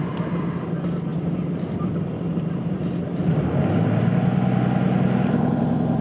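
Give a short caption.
An engine running steadily with a low hum.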